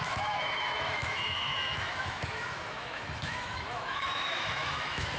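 Volleyball gym ambience: a steady hubbub of players' and spectators' voices, with scattered thuds of volleyballs bouncing and being hit, and short squeaks from sneakers on the hardwood court.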